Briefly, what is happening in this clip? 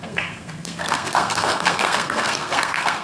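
Audience applauding in a large hall.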